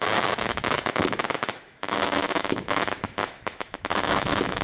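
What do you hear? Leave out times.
Low-noise fireworks going off in a dense, continuous crackle broken by brief gaps.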